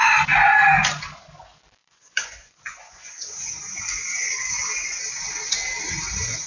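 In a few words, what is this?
animal call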